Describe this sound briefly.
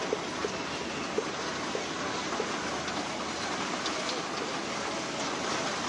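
Steam traction engines driving past, with a steady clanking and hissing mechanical noise.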